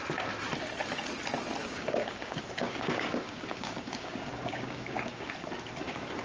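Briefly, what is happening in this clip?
Dog licking and lapping ice cream from a hand and off the floor: irregular wet smacks and slurps.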